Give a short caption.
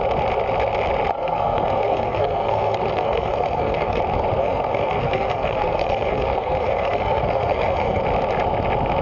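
Steady rush and rumble of wind buffeting a bicycle-mounted camera's microphone at about 32 mph on a downhill.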